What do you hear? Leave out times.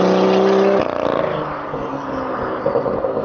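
BMW M2's turbocharged N55 straight-six, on an MHD Stage 2+ tune with a catless downpipe and performance exhaust, pulling hard. The engine note climbs in pitch and drops sharply at each upshift, over two full-throttle runs.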